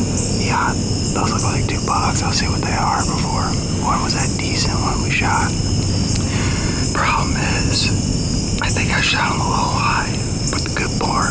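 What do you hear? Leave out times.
A man whispering in short, breathy phrases, with a steady high-pitched insect drone behind.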